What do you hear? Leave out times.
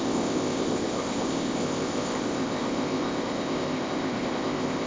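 Parweld XDI 201 TIG welder running, a steady fan hum and hiss.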